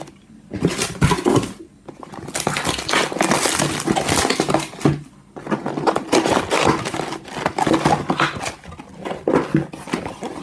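Plastic shrink-wrap crinkling and tearing as a sealed trading-card box is unwrapped, with cardboard rustles and clicks as the box is opened.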